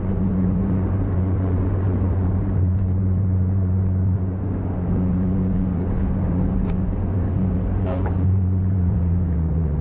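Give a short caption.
Car engine and road noise heard from inside the cabin while driving at speed: a steady low drone that barely changes.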